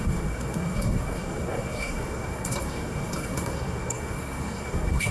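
A few faint, sharp metal clicks and clinks from an 8 mm T-wrench working the radiator bolts on a Yamaha Aerox 155 scooter, the loudest about five seconds in, over a faint low hum.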